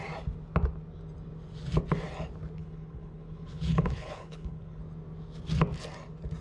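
Chef's knife slicing a lemon on a wooden cutting board: each cut ends in a sharp knock of the blade on the board, with a short wet scrape, one every second or two.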